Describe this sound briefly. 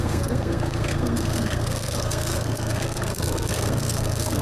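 A steady low rumble with faint voices of people close by and a few small clicks.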